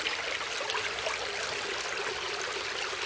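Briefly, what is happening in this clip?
Shallow water running over rocks in a narrow stone-lined channel, a steady rushing babble.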